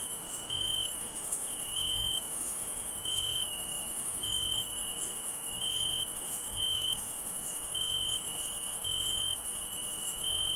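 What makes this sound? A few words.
cricket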